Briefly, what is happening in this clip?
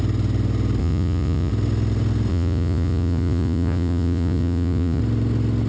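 Motorcycle engine running loud and steady at constant speed.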